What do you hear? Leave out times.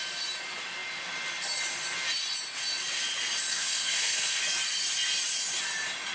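Freight train of covered hopper cars rolling steadily past close by: steel wheels running on the rail, with a continuous high-pitched wheel squeal over the rolling noise.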